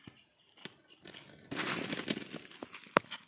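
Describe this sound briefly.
Footsteps crunching through dry grass, leaves and twigs.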